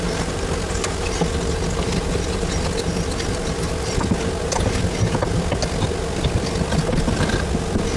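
Knife whittling a small piece of wood: light scraping cuts and sharp clicks of the blade biting the wood, starting about three and a half seconds in, over a faint steady hum.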